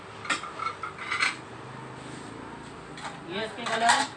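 Ceramic-style dinner plates clinking against one another as they are picked up, stacked and set down, a few separate chinks with short rings.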